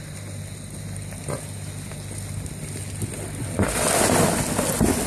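A hand rummaging through a mass of dubia cockroaches and their frass in a plastic tub: a crackling rustle that starts near the end, with a couple of sharp knocks. Before it, only a faint low hum.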